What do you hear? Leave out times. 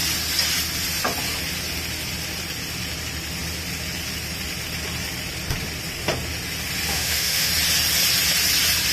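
Food sizzling as it fries in a pan, with a steady low hum underneath and a few light clinks of utensils.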